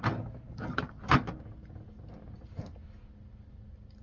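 Plastic wrestling action figures handled in a toy ring: several light knocks and clatters in the first second and a half, the loudest about one and a half seconds in, then one more faint knock later on.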